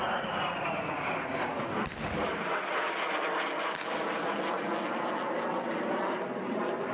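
Fighter jet flying overhead: a loud, steady engine roar, with a whine falling in pitch over the first couple of seconds as it passes.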